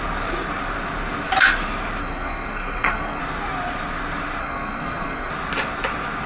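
A plastic mayonnaise squeeze bottle being handled and squeezed, its mouth poked with a thin wooden stick: a sharp pop a couple of seconds in, a smaller click about a second later and a few faint ticks near the end, over quiet room tone. The bottle is hard to squeeze because the paper seal in its mouth has only been pierced.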